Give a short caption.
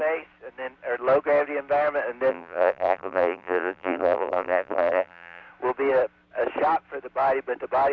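Speech only: a person talking over a narrow-band space-to-ground radio link, with a faint steady hum underneath.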